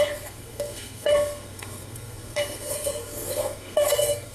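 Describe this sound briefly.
Silicone spatula scraping and knocking inside a small metal saucepan as the last of a chocolate ganache is scraped out; about a dozen irregular knocks, several leaving a short ring from the pan.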